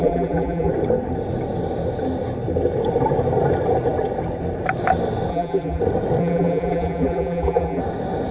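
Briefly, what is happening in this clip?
Underwater sound of a scuba diver breathing through a regulator.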